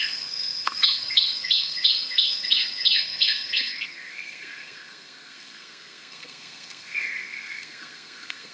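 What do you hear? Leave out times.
Forest birds chirping and singing in short warbling phrases over a steady high-pitched insect drone.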